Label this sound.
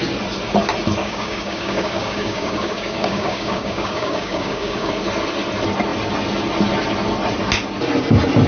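kitchen sounds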